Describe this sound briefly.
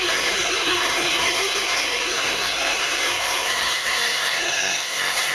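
Nitrous oxide rushing from an opened bottle through a dry-ice intercooler box and out its vent tube.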